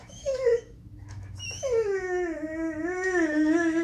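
Large dog whining at a paused TV show: a short falling whine about half a second in, then a long, drawn-out whine from just before two seconds in that drops in pitch and holds with a slight waver until the end. It is the dog complaining because his show has been paused.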